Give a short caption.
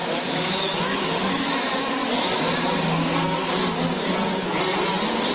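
Several large-scale RC off-road cars with small two-stroke petrol engines racing together, their engines revving up and down continuously with many overlapping, shifting pitches.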